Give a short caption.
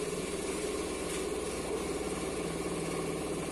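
A 700 W bench polisher running unloaded, its electric motor giving a steady, even hum.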